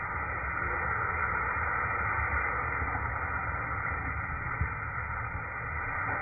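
Hot metal crucible held in a bucket of water, the water boiling against it with a steady hiss.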